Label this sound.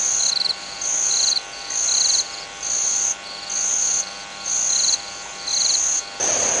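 insect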